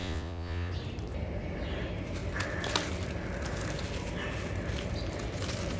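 Dry, crumbly charcoal-and-soil mix crumbled and sifted by hand, a soft grainy rustle of falling crumbs, with a moulded lump of it gripped in the hands. A single sharp crack comes about three seconds in.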